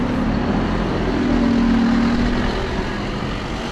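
Scania OmniDekka double-decker bus passing close by, its diesel engine running with a steady hum that grows louder about halfway through and then eases off.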